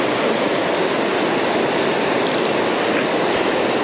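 Fast river current rushing steadily over a rocky riffle, a constant wash of water; the river is running heavy with water released from a dam.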